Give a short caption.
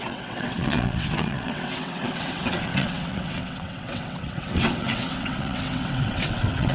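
Kubota M6040SU tractor's diesel engine running under load while it pulls a disc plough and harrow through dry ground.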